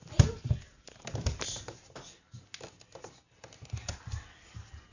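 Irregular soft bumps, knocks and light crinkly rustles close to the microphone, the loudest knock about half a second in.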